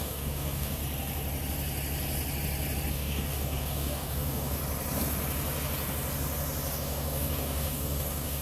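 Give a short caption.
Tugboat North Carolina's diesel engine running with a steady, deep drone, heard from close alongside the hull.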